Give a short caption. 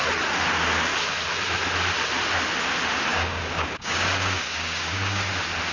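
Pressure washer jetting high-pressure water onto resin-bound paving: a steady hiss of spray over a low hum from the machine.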